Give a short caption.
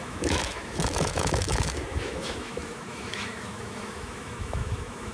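Honey bees buzzing steadily.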